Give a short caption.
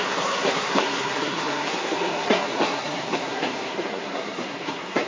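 East Midlands Railway Class 158 diesel multiple unit running past, its wheels clicking rhythmically over rail joints and pointwork.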